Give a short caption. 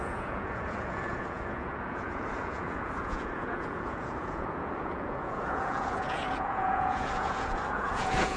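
Steady outdoor background noise with indistinct voices, a hum of vehicles and wind rather than any single clear event.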